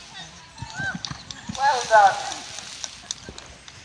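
Horse's hooves thudding on the sand arena after a jump, with a quavering, falling whinny about two seconds in.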